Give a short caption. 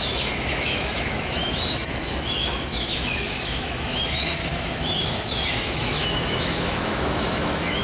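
Street ambience.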